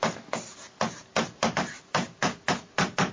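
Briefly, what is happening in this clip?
A pen tip writing on a board.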